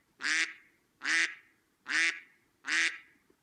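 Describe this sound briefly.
Animal calls in three runs.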